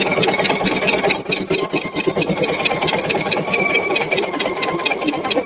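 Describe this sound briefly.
Husqvarna Viking embroidery machine stitching steadily in a rapid, even rhythm as it sews the first colour of an in-the-hoop quilt block: the placement lines and piece numbers on stabilizer.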